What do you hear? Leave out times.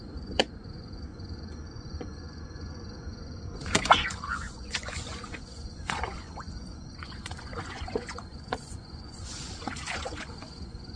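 Night-time waterside ambience: a steady, evenly pulsing insect chirring, with scattered rustles and clicks of fishing gear being handled close to the microphone.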